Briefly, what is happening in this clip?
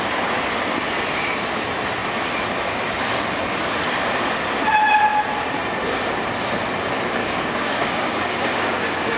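Empty freight hopper wagons rolling past at close range: a steady noise of wheels running on the rails.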